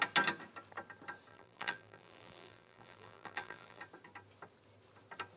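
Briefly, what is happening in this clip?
Scattered metal clicks and clunks of suspension parts being handled and fitted.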